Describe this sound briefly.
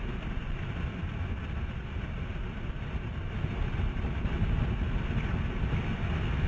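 Wind buffeting the microphone of a camera on a road bike at descending speed: a steady low rumbling rush.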